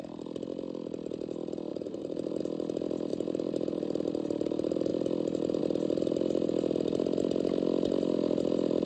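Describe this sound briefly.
Brisco-built Echo CS-4910 two-stroke chainsaw cutting through a log under load, its pitch wavering as the chain bites.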